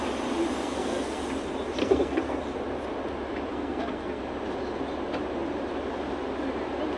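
Steady engine and cabin noise inside a LiAZ 6213.65 articulated city bus standing at a stop, with a short cluster of knocks a little over one and a half seconds in.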